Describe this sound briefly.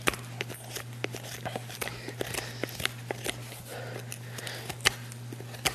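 Hoof knife scraping across a horse's sole in many short, irregular strokes, paring off dead, chalky sole to smooth it, over a steady low hum.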